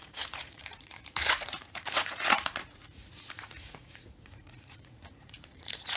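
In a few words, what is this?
foil wrapper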